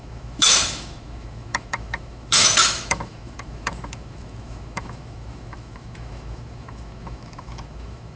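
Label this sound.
barbell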